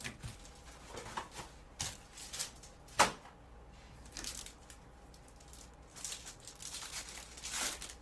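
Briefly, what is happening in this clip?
Gloved hands handling trading cards, rigid plastic card holders and a cardboard hobby box: sharp plastic clicks and taps mixed with short bursts of rustling, crinkling and tearing, over a faint steady hum.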